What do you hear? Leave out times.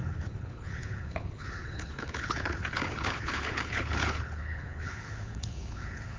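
Crows cawing repeatedly.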